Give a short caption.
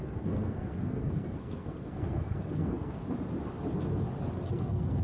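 Steady rain with rolling thunder.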